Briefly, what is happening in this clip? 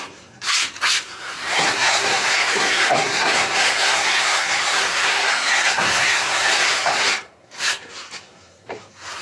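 A plastering tool scraping and rubbing over textured scratch render (Reibeputz) on a wall, in quick rough strokes.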